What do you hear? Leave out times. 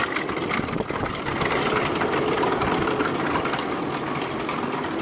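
Underwater ambience: a steady, dense crackle of small clicks and hiss.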